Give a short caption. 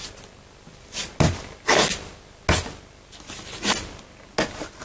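Plastic yogurt cups with foil lids handled in the hands.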